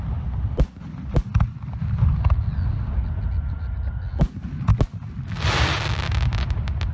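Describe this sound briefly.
Professional 3- and 4-inch aerial firework shells bursting overhead in quick succession.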